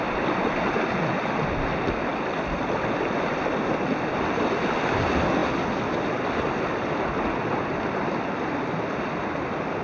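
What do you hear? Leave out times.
Whitewater river rapids rushing, heard close up from a kayak running them.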